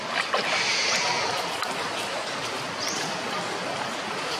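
Outdoor forest ambience: a steady rushing noise with a few sharp clicks, the loudest a single sharp click about one and a half seconds in.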